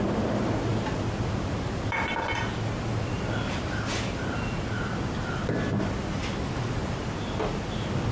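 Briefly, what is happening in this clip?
Short clinks and knocks against a frying pan as chopped garlic goes in with onions heating in oil: about five separate hits.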